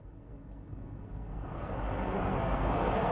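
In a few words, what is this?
noise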